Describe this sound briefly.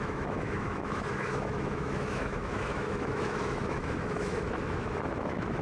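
Wind buffeting the microphone over the rush of water from a boat under way at sea, with a faint steady motor hum underneath.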